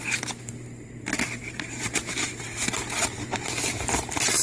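A small paperboard pillow box being squeezed and opened by hand: scattered clicks and crinkles of flexing card, with a longer rustle near the end.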